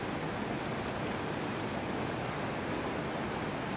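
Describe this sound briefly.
Steady rainfall, an even hiss of rain that does not change.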